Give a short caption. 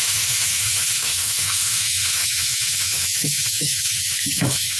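Chicken pieces and chopped red pepper sizzling steadily in oil in a frying pan.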